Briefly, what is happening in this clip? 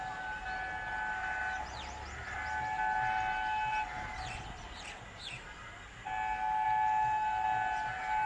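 Diesel locomotive's two-tone air horn sounding as the train approaches.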